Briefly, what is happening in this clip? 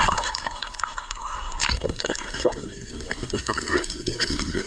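Muffled water noise heard through a submerged camera.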